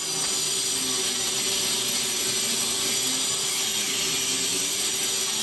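Industrial vacuum dust collector running with a steady hum, mixed with power-tool noise from work on a mortar mosaic wall; the noise starts abruptly just after the beginning and stays loud and steady.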